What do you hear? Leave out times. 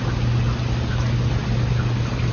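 Heavy rain falling steadily during a thunderstorm, an even hiss of downpour with no thunder, over a steady low hum.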